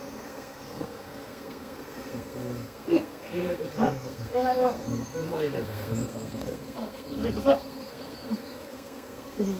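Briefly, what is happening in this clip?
A colony of honeybees buzzing around a wooden hive box, a faint, even hum.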